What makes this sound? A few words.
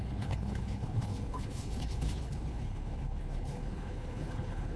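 car engine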